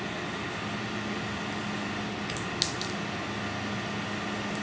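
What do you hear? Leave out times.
Wire strippers working on a short piece of hookup wire.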